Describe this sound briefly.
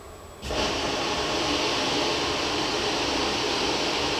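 Front-loading washing machine filling with water.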